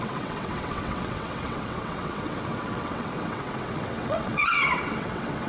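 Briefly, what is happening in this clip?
A few short, pitched animal calls over a steady outdoor hiss.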